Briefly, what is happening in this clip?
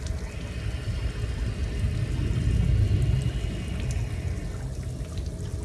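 Water at an outdoor hose spigot as its valve is turned by hand.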